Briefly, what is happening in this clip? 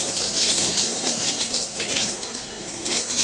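Handheld shower head spraying warm water onto hair and scalp: a steady, loud hiss of running water as the conditioner is rinsed out.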